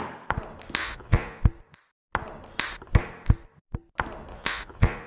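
Table tennis ball hits: a quick run of sharp, ringing taps at about four a second, like a ping pong rally, with a short pause about one and a half seconds in, cutting off suddenly near the end.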